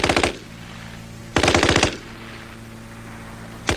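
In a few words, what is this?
machine gun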